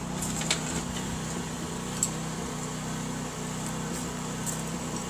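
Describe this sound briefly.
Metal poker and tongs clinking and scraping in the coals of a blacksmith's forge, about ten scattered sharp clinks over a steady low hum.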